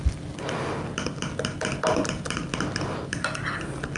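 Hand whisk stirring thick ricotta and egg filling in a glass bowl, with a run of quick, light, irregular clicks of the utensil against the bowl.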